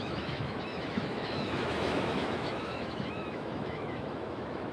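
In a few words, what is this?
ocean surf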